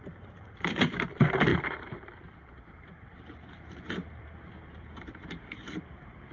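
A husky ripping and crinkling a cardboard box with its nose and paw to dig out kibble hidden inside: a burst of tearing cardboard about half a second in, then a few scattered crackles.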